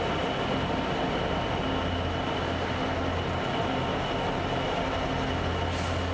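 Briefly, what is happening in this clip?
Class 66 diesel-electric locomotive, its two-stroke V12 engine running steadily as it passes slowly.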